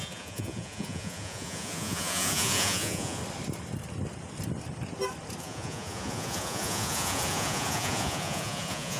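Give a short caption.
A steady rumble of wind and road noise while riding, with motor vehicles passing several times.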